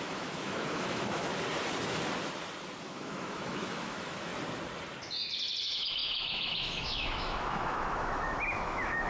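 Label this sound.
ocean waves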